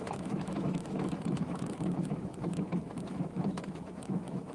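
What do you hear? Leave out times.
Heard from inside the cabin of a 1992 Renault 9 converted to electric drive, driving up a rough dirt track: a steady low rumble with constant knocks and rattles, the noisy suspension and body jolting over the bumps.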